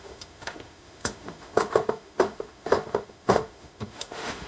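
Irregular light clicks and knocks, about eight over a few seconds, as a hobby servo is handled and fitted into its slot in a metal robot-arm frame.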